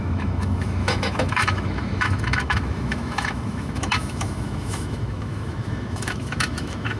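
Irregular light plastic clicks and taps as a new distributor cap is handled and brought into position over the rotor, a few sharper knocks among them about one and a half and three and a half seconds in.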